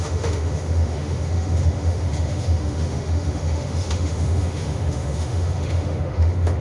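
Water running from a kitchen tap, with the hiss easing about six seconds in, then a few light clinks. A steady low hum runs underneath.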